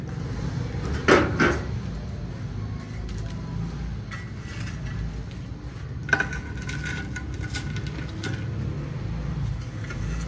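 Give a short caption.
Scattered sharp metallic clanks and knocks on a large cooking pot (degh) as coals are set around the edges of its lid.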